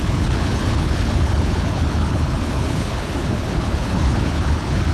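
Hurricane Dorian's tropical-storm-force wind and heavy rain: a steady rushing noise, with wind buffeting the microphone as a low rumble.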